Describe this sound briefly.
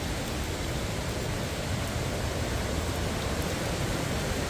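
Steady rushing of a mountain stream mixed with falling rain: an even, unbroken hiss of water.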